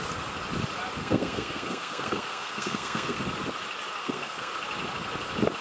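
An engine running steadily with a constant hum, with scattered short knocks and clunks, the loudest about a second in and just before the end.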